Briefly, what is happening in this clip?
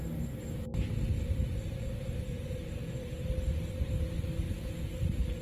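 Low rumbling outdoor background noise from a phone recording, with a faint steady hum over it.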